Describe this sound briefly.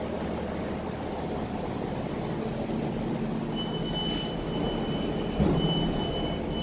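2000 Ace passenger lift travelling to the landing after being called, heard through its closed doors: a steady low machinery hum.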